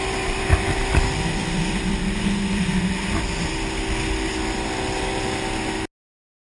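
Center-console fishing boat running fast through rough seas: a steady engine drone mixed with rushing wind and water. Two sharp knocks come about a second in. The sound cuts off abruptly near the end.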